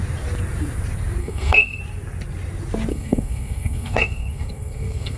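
Metal youth baseball bat hitting a ball twice, about two and a half seconds apart, each contact a sharp ping with a brief high ring.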